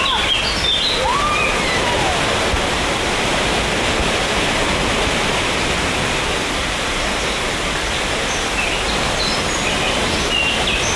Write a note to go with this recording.
looking to the sea and beach....